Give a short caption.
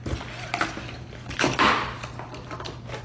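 Plastic and cardboard lure packaging being handled on a wooden table: a run of small clicks and rustles.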